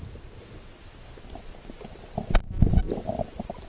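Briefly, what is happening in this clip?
Underwater noise picked up by a submerged camera: a low, crackling rumble of water movement with scattered faint clicks.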